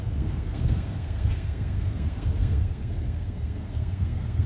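Bus running along a road, heard from inside the passenger cabin: a steady low engine and road rumble with a few faint rattles.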